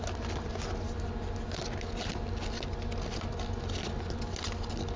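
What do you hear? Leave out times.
A cardboard product box being opened and handled.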